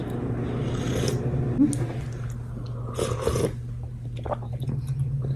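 A woman slurping soup from a ceramic soup spoon, one noisy slurp about two and a half seconds in, over a steady low hum.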